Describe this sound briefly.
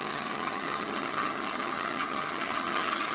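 Dry garlic peeling machine running steadily: a constant mechanical whirr with a steady whine, broken by a few sharp clicks.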